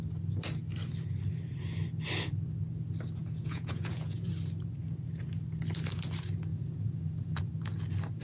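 Light plastic rustling and scattered sharp clicks of trading cards being handled in clear plastic sleeves and rigid toploaders, over a steady low hum.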